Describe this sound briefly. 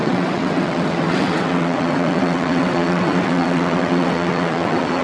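São Paulo Metro Line 2 train standing at the platform, its on-board equipment humming steadily with several low tones.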